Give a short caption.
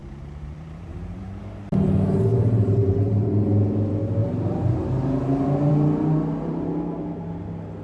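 Car engines in the street.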